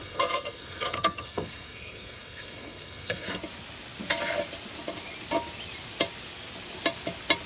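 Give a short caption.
A round metal part is twisted back and forth in its bore in a cast-iron jointer table, giving irregular scraping clicks and ticks of metal on metal. It is being worked loose.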